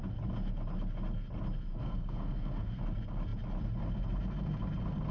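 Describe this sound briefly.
Large farm tractor's diesel engine running steadily with a deep low rumble, heard from inside the cab.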